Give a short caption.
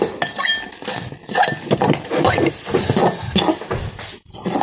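Metal fork stirring a thick mix of mashed banana, egg and porridge oats in a glass mixing bowl, clinking and scraping against the glass in irregular strokes.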